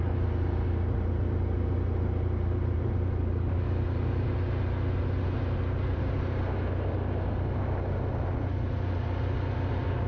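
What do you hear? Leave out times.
ATV engine running steadily while riding: a constant low drone with rough ride noise over it.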